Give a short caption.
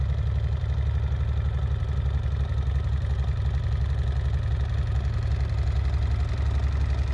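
1964 Farmall 706 tractor's engine running steadily.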